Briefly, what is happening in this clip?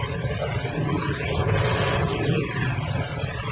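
Steady, loud engine noise from heavy machinery, with a slow swirling, phasing sweep running through it.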